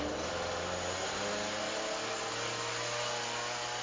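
Ryobi RCS4240NB 42cc two-stroke chainsaw engine running steadily on its own, just started from cold with the choke pushed back in.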